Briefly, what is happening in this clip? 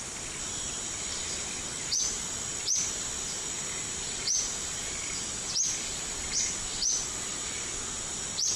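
Woodland ambience: a steady high-pitched insect drone.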